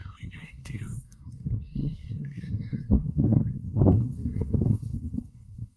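Low, irregular rumbling and buffeting on the microphone, strongest a little after the middle, with faint whispering.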